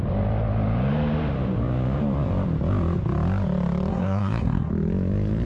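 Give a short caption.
ATV engine revving on a steep dirt hill climb, its pitch rising and falling with the throttle.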